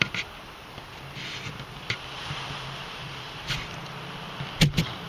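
Scattered clicks and knocks of handling, the loudest a double knock about four and a half seconds in, over a steady low hum and a faint hiss.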